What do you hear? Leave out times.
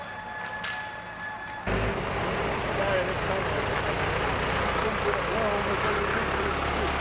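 A burning wooden cottage crackling.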